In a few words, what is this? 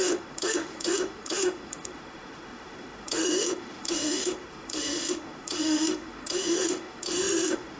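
conveyor motor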